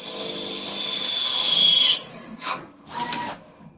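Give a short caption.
CNC turning centre working a steel part: a couple of sharp knocks as the tooling moves.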